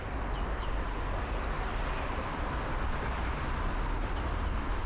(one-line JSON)
{"title": "Vestaweg, Binckhorst, Den Haag The Netherlands - Vestaweg", "date": "2012-02-28 12:11:00", "description": "Housing area between busy Binckhorstlaan and cemetery. Voice, birds. Soundfield Mic (Blumlein decode from Bformat) Binckhorst Mapping Project", "latitude": "52.07", "longitude": "4.34", "altitude": "2", "timezone": "Europe/Amsterdam"}